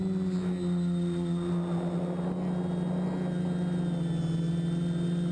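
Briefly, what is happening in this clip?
Electric motors and propellers of an FPV multirotor drone, heard from its onboard camera.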